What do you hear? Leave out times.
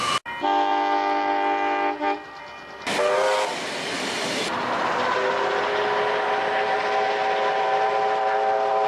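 Steam locomotive chime whistles sounding a series of blasts, each several notes at once.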